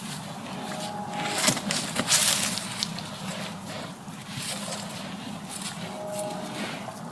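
Cattle close by, shuffling on the grass and breathing, with a couple of short breathy puffs about one and a half to two and a half seconds in. Faint overall.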